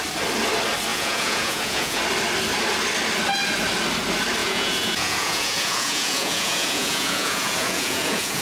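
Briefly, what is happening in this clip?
High-pressure washer spray gun jetting water onto a car's front tyre and wheel arch.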